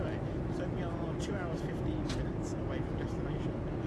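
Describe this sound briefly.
Steady, loud cabin noise of a Boeing 747 airliner in cruise, heard from the upper deck: engine and airflow noise.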